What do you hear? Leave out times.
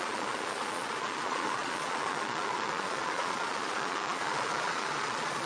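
Storm wind rushing steadily through leafy trees, a continuous hiss that swells a little now and then, from the winds of an approaching hurricane.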